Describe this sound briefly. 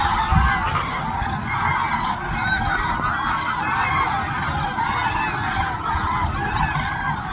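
A large resting flock of wild geese calling all together: a dense, unbroken chorus of overlapping honks, with a low rumble underneath.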